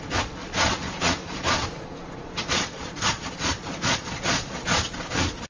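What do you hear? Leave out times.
Cabbage being grated by hand on a metal grater.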